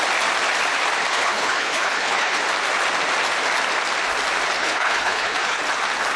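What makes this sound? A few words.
crowd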